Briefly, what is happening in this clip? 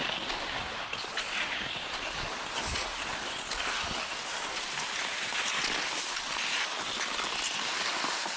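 Cross-country skis sliding and scraping over a packed snow trail: a steady rough hiss that swells and eases with the strides, with occasional sharp clicks and crunches.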